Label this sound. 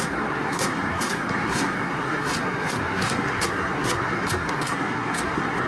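wood gouge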